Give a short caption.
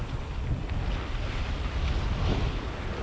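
Wind buffeting the microphone in a heavy, gusting rumble, with sea waves washing behind it.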